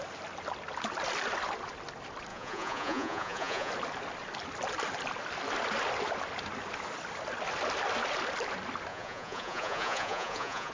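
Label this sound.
boat wake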